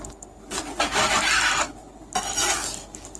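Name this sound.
knife cutting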